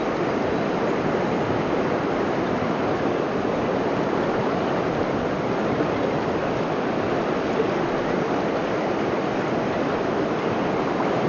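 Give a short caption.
Steady rush of fast river rapids.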